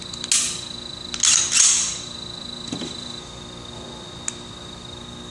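Smith & Wesson M&P 2.0 9C pistol being worked by hand and dry-fired: a sharp metallic click about half a second in, a quick run of louder action clicks around one and a half to two seconds, then faint ticks near three and four and a half seconds. The trigger reset gives only a very faint click, which the owner calls pure garbage.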